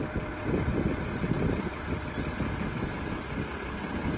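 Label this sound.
diesel truck engine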